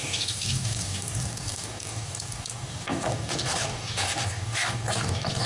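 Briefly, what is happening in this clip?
Water draining out of a PVC first-flush rain diverter pipe through its cleanout opening.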